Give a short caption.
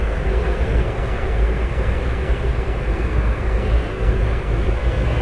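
Steady background noise: a low rumble with a light hiss, unchanging and without distinct sounds.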